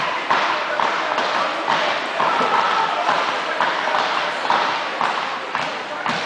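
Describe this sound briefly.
Step routine on a gym floor: repeated foot stomps and cane taps, in uneven clusters, over continuous crowd chatter.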